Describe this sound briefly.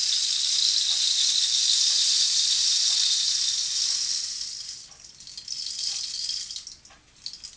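Rain stick tilted slowly, its pellets trickling through with a soft, high hiss like gentle rain.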